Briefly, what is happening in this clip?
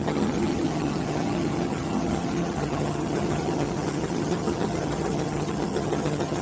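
Bulk feed truck's conveying machinery drawing feed from a silo outlet into its intake pipe.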